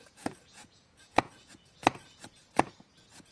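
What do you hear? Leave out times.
Machete chopping and trimming a wooden stick against a log.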